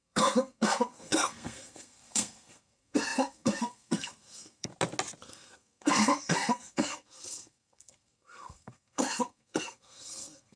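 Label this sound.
cough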